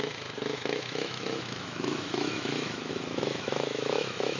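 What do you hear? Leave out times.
Honda Tornado dirt bike's single-cylinder four-stroke engine running under throttle, its note rising and falling as the rider rides it across loose dirt.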